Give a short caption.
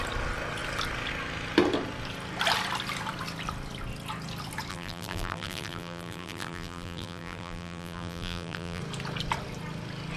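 Water sloshing, splashing and dripping as a goat leg is rubbed and washed by hand in a plastic basin, with a few louder splashes, over a steady low hum.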